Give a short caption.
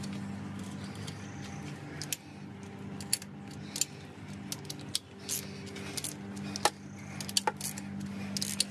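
Hand ratchet wrench clicking as nuts are run down on the studs holding the cylinder liner bank.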